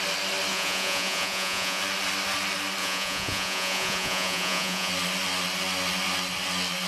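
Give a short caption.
Porter-Cable angle grinder running steadily, grinding old Bondo body filler off a steel Kawasaki Ninja fuel tank.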